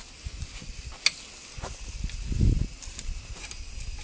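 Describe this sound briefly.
Scattered light clicks and knocks from objects being handled.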